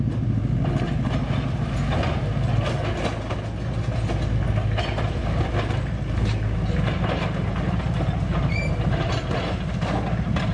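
SANY mini excavator's diesel engine running under load while its bucket breaks into a masonry wall, with repeated crunching and clattering of falling rubble.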